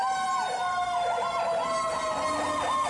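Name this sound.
fire truck siren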